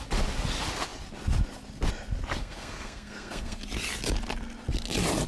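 Nylon fabric of a pop-up ice fishing shelter rustling as it is handled, with several dull thumps and a louder rustle near the end.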